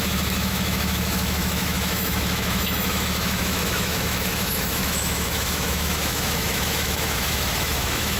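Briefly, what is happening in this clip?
Fire engine's diesel engine running steadily, a constant low hum.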